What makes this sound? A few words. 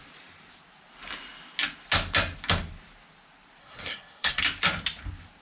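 torque wrench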